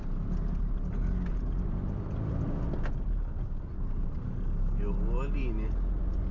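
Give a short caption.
Steady diesel engine and road noise of a Mercedes-Benz Sprinter van being driven, heard from the cab.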